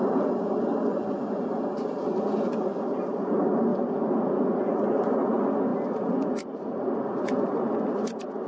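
Steady roar of the erupting Cumbre Vieja volcano, with a few sharp clicks near the end.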